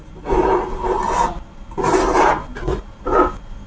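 A few rasping, rubbing bursts as hands handle the airbag module's circuit board and its wiring on the bench.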